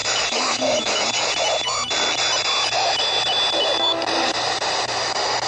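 P-SB11 dual-sweep ghost box scanning the radio bands: steady static chopped into rapid, even steps, with brief scraps of broadcast sound flicking past.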